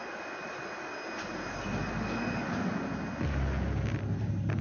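NefAZ 5299 city bus engine pulling away, a deep rumble that builds about a second in and grows louder from about three seconds in. A steady high-pitched tone sounds until about three seconds in.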